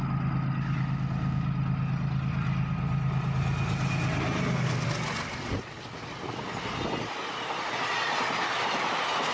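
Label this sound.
freight train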